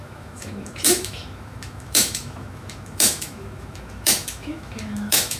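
Chiropractic activator adjusting instrument clicking five times, about once a second, as its spring-loaded tip is fired against a baby's lower back to release tension there.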